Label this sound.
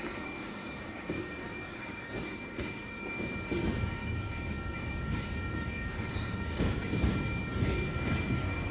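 freight train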